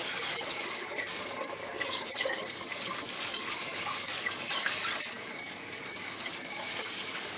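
Milk poured from a bowl into a saucepan on the stove: a faint, steady pouring of liquid.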